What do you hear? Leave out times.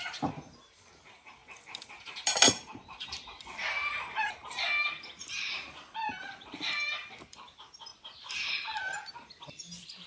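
Domestic chickens clucking in several short runs of calls.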